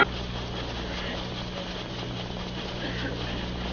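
The crackly air-to-ground radio transmission cuts off just after the start, leaving a faint steady low hum with light hiss: the background noise of the record in a silent stretch between transmissions.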